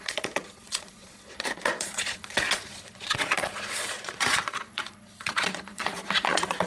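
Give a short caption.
Product packaging being opened and handled by hand.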